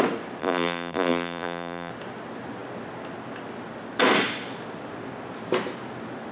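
Sharp clicks and knocks from hand work at an electrical box, likely folding its tabs: three quick ones, a louder one about three and a half seconds in, and two lighter ones near the end.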